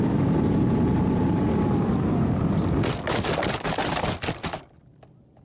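RC model plane flying low with wind rush and a motor whine slowly falling in pitch, then about two and a half seconds in it lands on desert gravel, skidding with a dense crunching rattle of stones against the airframe, and stops abruptly about four and a half seconds in.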